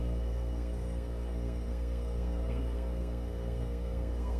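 Steady low electrical hum, the kind of mains hum picked up on a recording, running evenly, with only a faint brief sound about three seconds in.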